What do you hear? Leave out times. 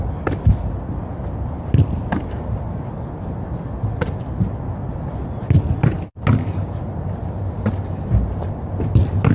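A football being thrown, kicked and caught in goalkeeper gloves.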